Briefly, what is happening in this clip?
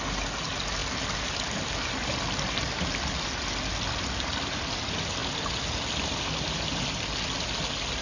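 Water spilling over a low stone step in a garden stream.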